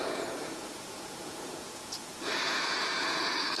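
One long, audible breath, starting a little past halfway through and lasting about a second and a half; fainter breath sounds come at the very start.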